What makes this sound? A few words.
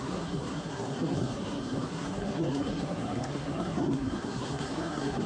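rain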